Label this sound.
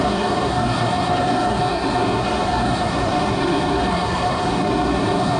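press brake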